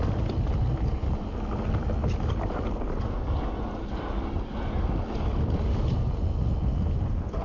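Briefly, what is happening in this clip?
Wind buffeting the microphone: a steady, loud rumble with scattered short clicks and rattles.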